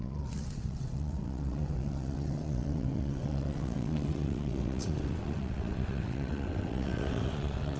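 A steady low rumble of a motor vehicle engine running, with a faint steady hum that joins about one and a half seconds in.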